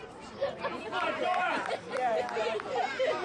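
Several spectators' voices chattering, unworded, with a short run of sharp clicks in the middle.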